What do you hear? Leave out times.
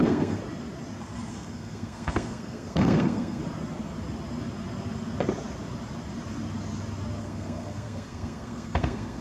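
Aerial fireworks shells bursting overhead.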